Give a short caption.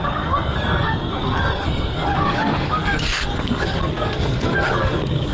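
Geese honking over and over.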